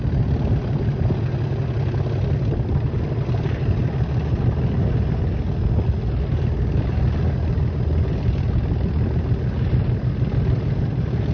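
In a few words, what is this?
diesel locomotive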